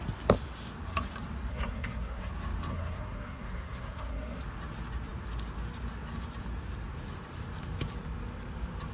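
Gloved fingers handling and threading in the slider bolts of a rear brake caliper: scattered small metallic clicks and scrapes, with one sharper click about half a second in, over a low steady rumble.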